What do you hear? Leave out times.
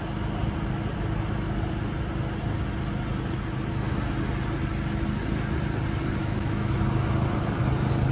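Diesel freight locomotives running: a steady engine drone with a deep rumble.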